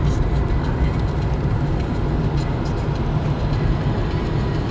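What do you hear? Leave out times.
Steady road noise heard inside a moving car: a continuous low rumble from engine and tyres with an even hiss over it.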